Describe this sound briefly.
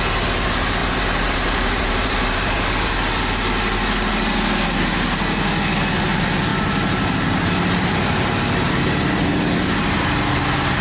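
Shrimp trawler's diesel engine running steadily in its engine room: a loud, even low drone with no change in speed.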